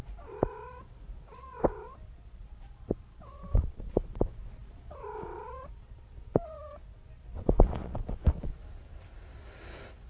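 Domestic cat meowing close to the microphone: about five short, arching calls over the first seven seconds. Between the calls come sharp knocks and bumps as its head brushes against the phone, the loudest about four and eight seconds in.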